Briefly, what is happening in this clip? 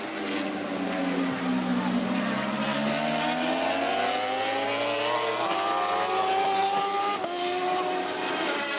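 Several racing motorcycle engines running together. Their pitch sinks.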